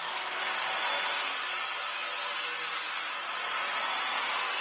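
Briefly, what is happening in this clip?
Metal grinding on a steel drive shaft tube: a harsh, hissing scrape.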